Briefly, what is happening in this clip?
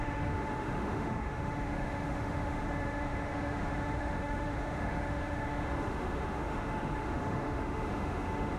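Yamaha FZ6 Fazer 600's inline-four with a straight-piped exhaust, holding a steady cruising note at highway speed over a heavy rush of wind on the microphone.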